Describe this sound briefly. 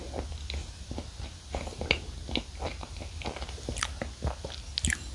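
Close-up chewing of a Choco Pie, soft chocolate-coated cake with a marshmallow filling: a steady run of wet, sticky mouth clicks and smacks.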